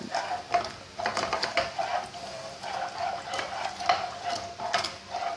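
A spatula stirring a creamy white sauce in a frying pan, with irregular scraping strokes and light knocks against the pan.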